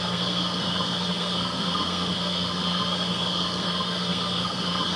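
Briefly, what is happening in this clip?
Steady hum and hiss, machine-like.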